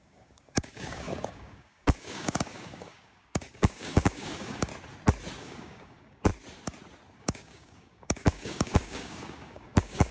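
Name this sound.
fireworks cake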